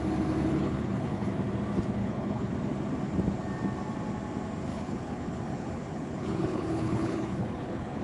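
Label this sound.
bus engine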